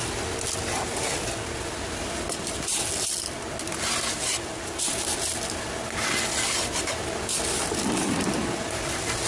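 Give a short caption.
Gritty potting mix and small stones rattling and scraping against a glazed ceramic pot while a succulent is repotted. Scattered irregular clicks and taps come from hands and tools handling the pot.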